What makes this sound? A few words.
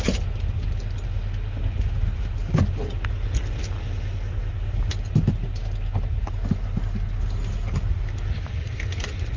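cardboard box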